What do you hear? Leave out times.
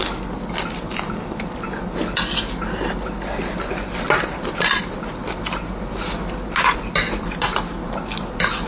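Spoons and forks clinking and scraping against plates during a meal: scattered light taps, some with a brief ring.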